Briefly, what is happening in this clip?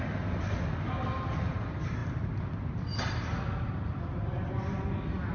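Indistinct voices talking in the background over a steady low hum, with a few short soft knocks scattered through.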